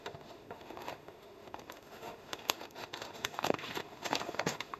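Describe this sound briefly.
Gift wrapping being handled and partly opened: crinkling and rustling with scattered light crackles.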